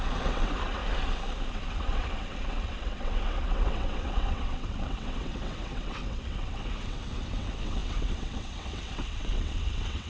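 Rushing wind buffeting the action camera's microphone while moving downhill, over the steady hiss and scrape of sliding on packed snow.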